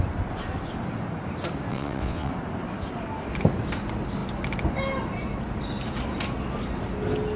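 Birds chirping now and then over a steady background hiss, with a few light taps and clicks of small decorations being handled.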